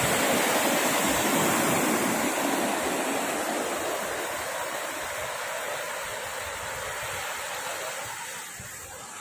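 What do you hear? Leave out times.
Small waves breaking and washing up a dark-sand beach: a steady rushing surf that swells and eases.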